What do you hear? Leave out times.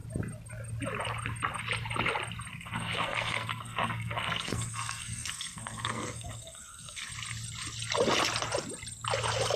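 Hands groping and splashing through shallow muddy water while feeling for fish in the mud, with many short, irregular splashes and sloshes.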